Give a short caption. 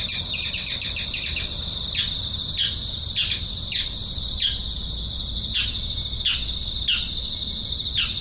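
Steady high insect drone, like crickets, with bird calls over it.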